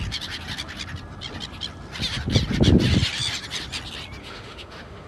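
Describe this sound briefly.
A flock of gulls calling over open water.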